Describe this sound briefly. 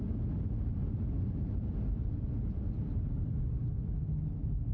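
Cabin of a Boeing 737 on landing.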